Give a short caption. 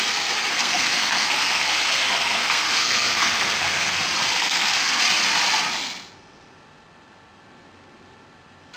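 Lego 9V train motor running, with the plastic wheels whirring on plastic track.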